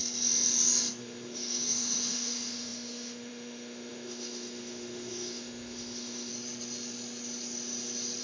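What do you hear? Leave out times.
Wood lathe running with a steady hum while a gouge cuts the spinning wooden spindle whorl.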